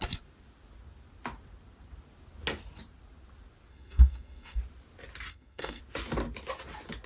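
A sharp double click about a third of half a second in, then a soft thump and light handling sounds as a phone, a notebook and a pen are picked up from the bed and bedside table, with bedding and paper rustling.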